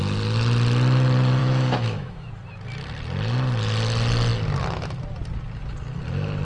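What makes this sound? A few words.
car engine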